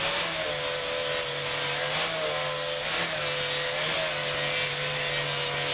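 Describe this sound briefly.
Electric power tool running continuously against steel, with a hiss of grinding or cutting.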